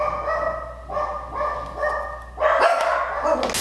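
A dog whining in about five short, high, steady-pitched cries one after another. A loud, even hiss sets in near the end.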